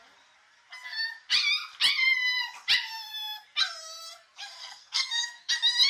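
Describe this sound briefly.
American Staffordshire terrier puppy screaming in high-pitched cries: four bouts of short yelps, each sliding down in pitch, with brief pauses between. It is crying to be let out of its crate.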